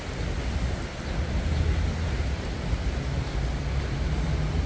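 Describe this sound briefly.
City street traffic.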